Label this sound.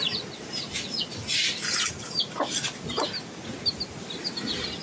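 chicken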